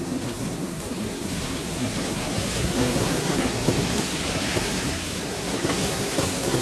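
Ocean surf breaking on a beach, a steady wash that swells a little partway through, with wind buffeting the microphone.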